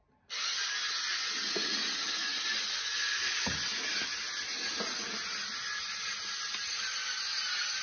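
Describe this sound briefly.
Small DC gear motor of a homemade RC tractor whirring steadily as the tractor drives.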